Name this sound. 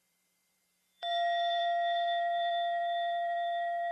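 singing bowl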